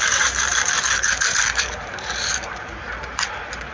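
BB gun mechanism being worked by hand: a rapid run of ratcheting clicks and rattles for about two and a half seconds, then a single sharp click.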